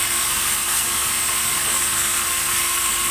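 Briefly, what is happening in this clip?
Sawmill band saw running steadily: a continuous machine noise with steady high whining tones that does not change.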